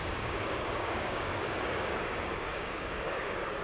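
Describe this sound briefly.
Airbus A380-841's four Rolls-Royce Trent 970 turbofans at takeoff thrust. Engine noise with a steady whine grows louder as the aircraft rolls closer.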